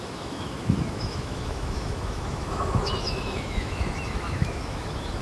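Outdoor ambience of small birds chirping over a low wind rumble, with a few dull thuds about one and three seconds in.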